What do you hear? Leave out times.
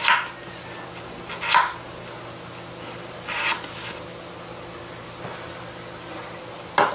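Tiny knife cutting a small potato on a miniature wooden chopping board.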